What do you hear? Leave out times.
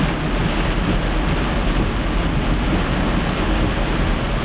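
Heavy thunderstorm rain pelting a moving car, heard from inside through a dashcam: a loud, steady hiss of rain with the low rumble of tyres on the flooded road beneath it.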